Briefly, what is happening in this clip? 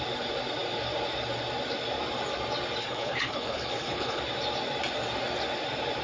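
Gas burner running steadily under a pan of coconut-milk soup being brought to the boil.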